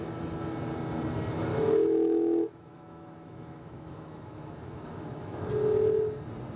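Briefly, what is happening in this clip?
Mazda MX-5 RF's 2.0-litre four-cylinder engine driven hard on track.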